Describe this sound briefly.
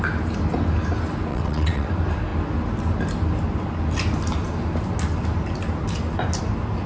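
Mukbang eating sounds: wet squishing of food being mixed and eaten by hand, with short clicks and clinks of fingers and a spoon against ceramic plates.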